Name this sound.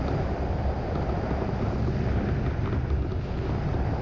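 wind noise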